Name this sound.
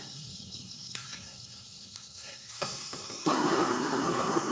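torch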